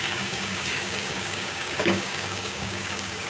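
Oil sizzling steadily as sliced potatoes and onions fry in a non-stick pan being stirred with a silicone spatula, with a single short knock about one and a half seconds in. The sound cuts off suddenly just before the end.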